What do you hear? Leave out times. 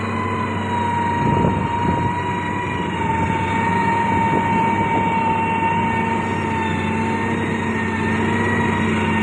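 Heavy road-construction machinery running.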